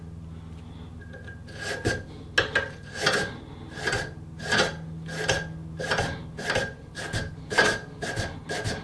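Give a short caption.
Brass wire bore brush scrubbing in and out of the chambers of an old revolver cylinder held in a steel vise.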